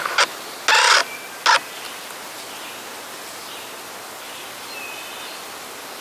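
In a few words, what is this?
forest ambience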